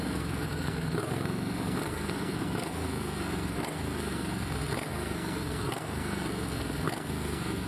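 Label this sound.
mud motor engine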